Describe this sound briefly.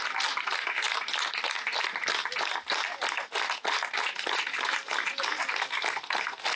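Audience applauding.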